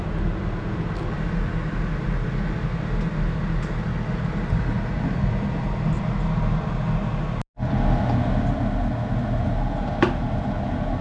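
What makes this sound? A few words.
vacuum cleaner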